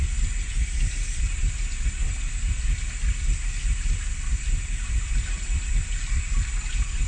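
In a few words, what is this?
faucet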